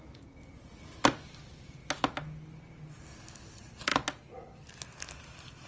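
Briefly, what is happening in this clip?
Fingers squeezing and stretching sticky glue slime mixed with coloured sand, giving sharp wet pops and crackles at irregular intervals, about a dozen in all.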